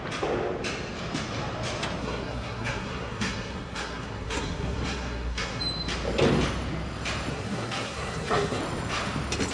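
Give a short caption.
Construction site ambience: irregular sharp knocks and bangs from work on the site over a steady low rumble of machinery.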